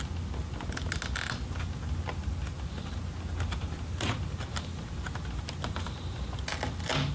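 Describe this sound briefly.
Sparse small plastic clicks and taps as a laptop's speaker wire is worked free of its connector and cable channel.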